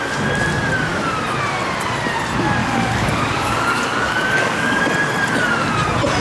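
Emergency-vehicle siren wailing, its pitch slowly rising and falling in long sweeps. A single sharp knock near the end.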